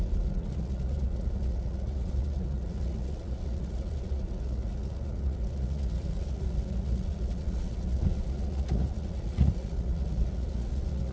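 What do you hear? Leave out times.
Low rumble inside a car's cabin as it drives slowly over packed snow, engine and tyres running steadily.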